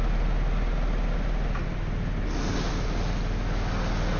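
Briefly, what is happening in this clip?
Car driving through city traffic: a steady low engine and road rumble.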